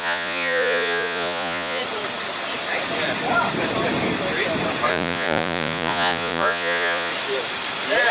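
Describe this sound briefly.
A bus engine idling steadily, with people talking in the background.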